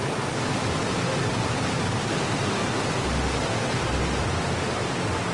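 Mountain stream rushing and splashing over granite boulders in a small whitewater cascade, a steady, even rush of water.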